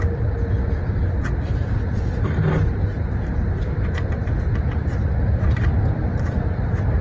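Light, irregular metal clicks and clinks of a socket wrench working a bolt loose on an engine, over a steady low background rumble.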